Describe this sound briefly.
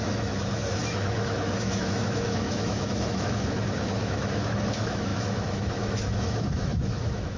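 Concrete mixer's engine running steadily, with irregular short scraping hisses over it.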